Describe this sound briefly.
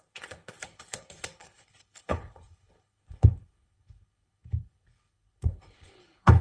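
A deck of tarot cards being shuffled by hand: quick runs of papery flicks and clicks in bursts.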